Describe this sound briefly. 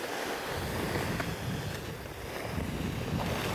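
Skis sliding over packed snow, with wind rushing across the camera microphone while skiing downhill. It is a steady hiss that rises and falls in level.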